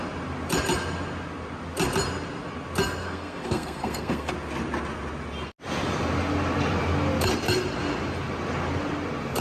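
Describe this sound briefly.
Excavator engine running steadily.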